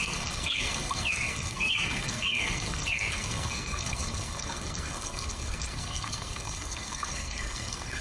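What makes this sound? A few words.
songbird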